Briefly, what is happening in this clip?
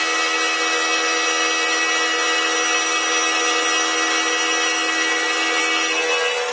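Vertical milling machine running.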